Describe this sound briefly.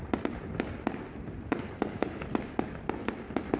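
Aerial fireworks bursting overhead.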